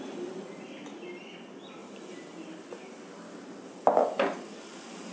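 Metal spoon clinking against cookware as gram-flour batter is spooned onto a hot tawa, with two sharp knocks about four seconds in.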